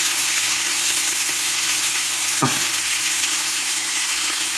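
Pancakes sizzling steadily in a hot skillet, with a single sharp tap about halfway through.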